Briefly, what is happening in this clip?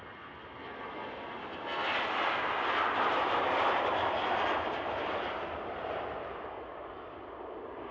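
Boeing 737 jet engines at takeoff thrust during the takeoff roll and climb-out.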